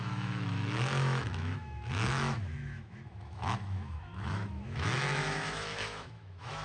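Monster truck engine revving hard, its pitch climbing and falling repeatedly as the throttle is worked, with several loud surges.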